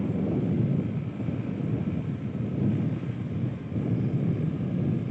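Small motorcycle running steadily while being ridden along a rough road, its engine and road noise forming an even, slightly wavering rumble.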